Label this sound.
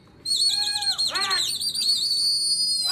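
whistle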